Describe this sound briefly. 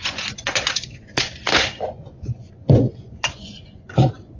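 Metal measuring spoons, a butter knife and stainless-steel mixing bowls clinking and knocking on a stainless-steel worktable as they are set down and moved: a string of separate sharp clinks.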